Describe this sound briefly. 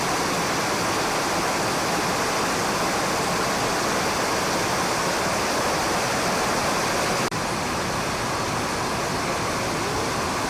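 Steady rush of a wide, curtain-like waterfall about 10 m high, its water splashing into the shallow plunge pool below.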